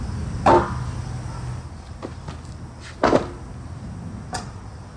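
Long rectangular steel tubes being set down onto wooden blocks and gravel. There is a ringing metal clank about half a second in, a louder clank with a short ring about three seconds in, and a smaller knock near the end.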